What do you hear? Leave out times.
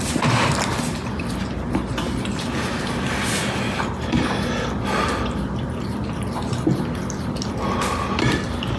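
A person eating a meal: chewing.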